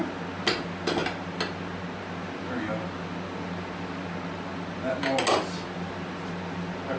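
Metal soft-plastic bait molds being handled on the workbench: a few sharp metal clinks and knocks, three in quick succession early and the loudest about five and a half seconds in, over a steady low hum.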